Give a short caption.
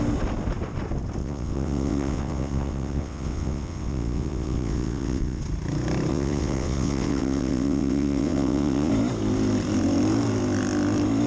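Off-road rally motorcycle's engine heard from on board, the throttle opening and closing again and again, its pitch rising and falling with brief drops as it comes off the gas. Under it, a steady hiss of wind and tyres on loose gravel.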